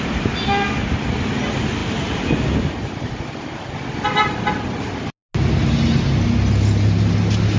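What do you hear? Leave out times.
City street traffic: engines of passing vehicles running.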